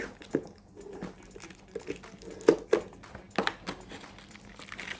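Fingers picking and peeling sticky tape off the lid of a clear plastic takeaway bowl, the thin plastic crinkling and clicking. An irregular run of clicks and crackles, the sharpest ones a little past the middle.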